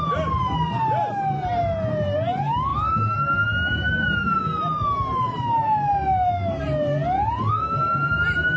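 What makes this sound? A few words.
siren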